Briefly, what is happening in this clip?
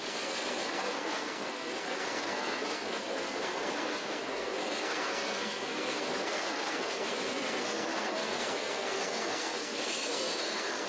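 Loaded coal train cars rolling past: a steady clatter of steel wheels on the rails.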